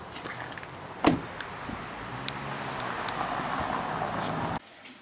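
A car door shuts with a single sharp thump about a second in, followed by street traffic noise that grows louder and then cuts off suddenly near the end, leaving a much quieter room.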